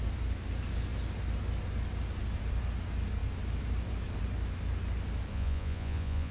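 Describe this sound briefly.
Outdoor ambience at a bird feeder: a steady low rumble under a thin, steady high whine.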